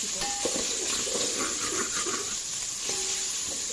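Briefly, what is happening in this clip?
Sliced onions sizzling as they fry in hot oil in an aluminium pot, stirred with a metal slotted spoon that scrapes and clinks against the pot.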